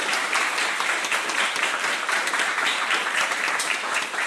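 Audience of students applauding, many hands clapping steadily.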